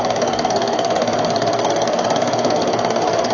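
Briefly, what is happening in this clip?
Steady whir and light clatter of a home-movie film projector running, with an unchanging mechanical hum.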